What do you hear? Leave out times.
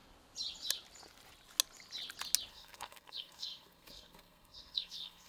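Small birds chirping in quick repeated phrases.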